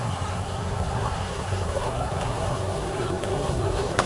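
Steady outdoor background rumble and hiss, with a faint steady hum that comes in about halfway through.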